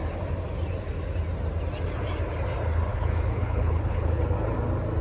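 Low, steady rumble of a diesel locomotive approaching out of sight, growing a little louder about halfway through.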